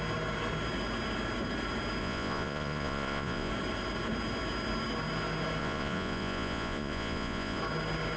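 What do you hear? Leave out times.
Okuma Genos 2000e CNC lathe running on brass bar stock: a steady machine whine of several tones.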